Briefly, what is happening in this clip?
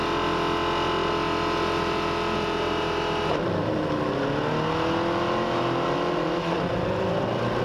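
Formula Vee race car's air-cooled Volkswagen flat-four engine at racing speed, heard onboard.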